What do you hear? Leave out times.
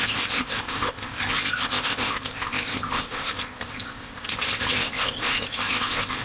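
Shallow muddy water sloshing and splashing in irregular bursts as gloved hands work a knife blade through it, with scattered small clicks and scrapes.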